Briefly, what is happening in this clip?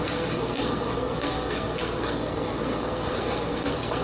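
Close-miked chewing of green-lipped mussels: soft, wet mouth clicks and squishes scattered irregularly over a faint steady hum.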